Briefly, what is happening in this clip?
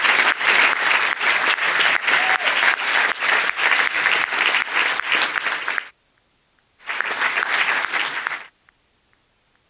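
Audience applause.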